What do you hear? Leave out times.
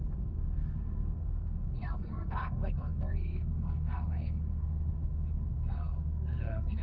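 Honda Civic Type R's turbocharged four-cylinder engine and tyres heard from inside the cabin while cruising: a steady low drone with no revving, and voices talking over it.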